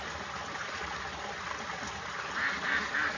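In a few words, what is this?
duck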